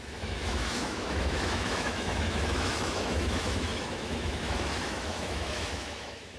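Rumble and rattle of a moving subway train heard from inside the car, a steady noisy din with a heavy low rumble, fading in at the start and out near the end.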